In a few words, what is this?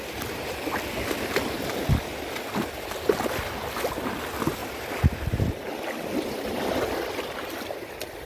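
waves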